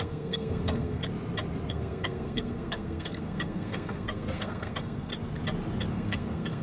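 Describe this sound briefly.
Inside the cab of a Renault Trucks T 460 tractor on the move: the steady hum of its diesel engine mixed with road noise.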